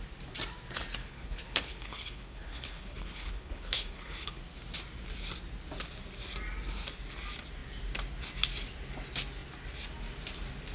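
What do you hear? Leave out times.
Indian ₹500 paper banknotes dropping and rustling onto a cloth-covered surface: many light, irregular papery flicks and crinkles over a low steady hum.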